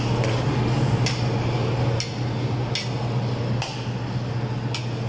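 A metal stirring utensil clinking and scraping against the side of a large metal pot while a big batch of pork in sauce is stirred, with about seven sharp clinks at uneven intervals. Under it runs a steady low hum.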